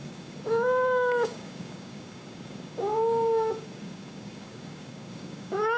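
Siamese cat meowing three times: drawn-out calls, each under a second, with a slightly arched pitch. The third meow is the loudest.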